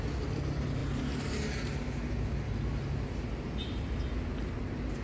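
Large bus diesel engine running steadily, a low rumble with a hum that fades out about three seconds in.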